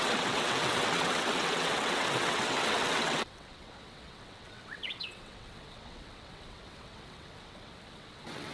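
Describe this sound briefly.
Outdoor nature ambience cut together in sections: an even rushing hiss that jumps louder and quieter at several edits.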